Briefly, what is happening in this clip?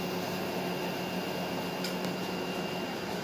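Steady mechanical hum of a small motor, like a room fan or air conditioner.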